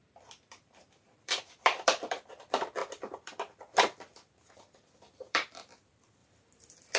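Hands opening a small boxed kit: irregular crackling and rustling of the packaging, thickest from about one and a half to four seconds in, with a few more crackles near the end.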